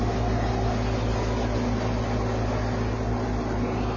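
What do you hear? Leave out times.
Tractor-driven wheat thresher running steadily while threshing, the tractor engine's even hum under the thresher's dense mechanical and blowing noise.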